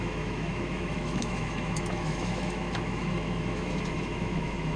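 Steady electrical hum with a fan-like hiss from workbench equipment, with a few faint clicks.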